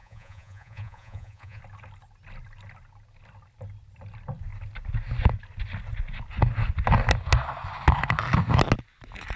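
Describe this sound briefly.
Kayak moving over calm sea water: paddle strokes and water swishing along the hull.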